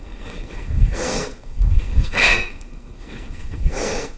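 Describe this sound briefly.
Forceful breathing during single-arm kettlebell hang cleans: three pairs of short, sharp breaths, a quick inhale as the bell drops to the hang and a hard hissing exhale as it is driven up into the rack, with faint low bumps alongside the later breaths.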